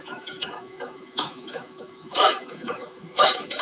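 Irregular light clicks and taps of a small hand tool working against the front of an electric water pump while a part is prised off, with one sharper knock about two and a half seconds in and a quick run of clicks near the end.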